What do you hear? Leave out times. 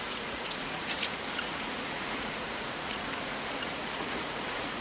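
Steady rushing noise of a Great Lakes bulk freighter passing through broken river ice, with a handful of short sharp ticks scattered through it.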